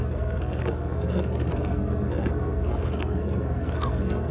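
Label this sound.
chewing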